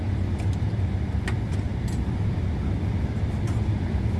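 Steady low rumbling drone of a parked airliner heard from inside the cabin, with a few faint clicks.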